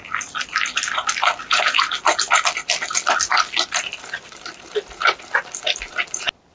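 Wire balloon whisk stirring a thick financier batter of egg white, sugar and almond flour in a glass bowl: quick clicking and scraping of the wires against the glass, several strokes a second. It cuts off suddenly near the end.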